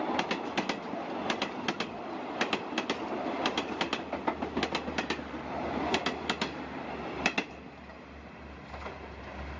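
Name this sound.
train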